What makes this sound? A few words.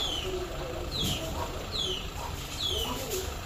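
bird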